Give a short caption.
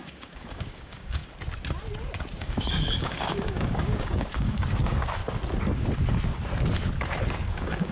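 Horses walking down a muddy, stony forest trail: irregular hoof thuds and clicks, with brush and dry bracken rustling against horse and rider.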